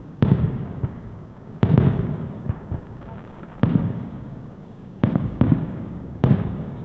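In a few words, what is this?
fireworks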